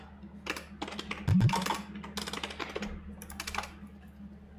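Computer keyboard typing in short bursts of keystrokes, with two heavier low thumps, one at the start and another about one and a half seconds in. The keys stop about four seconds in.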